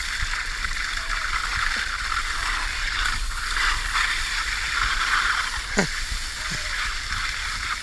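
Steady hiss of skis sliding over wet, slushy spring snow, with a low wind rumble on the microphone. A brief falling squeak comes about five and a half seconds in.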